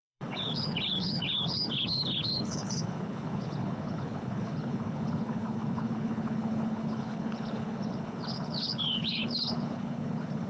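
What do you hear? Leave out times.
A small bird chirping in four quick bursts of rapid, high notes, over a steady low hum.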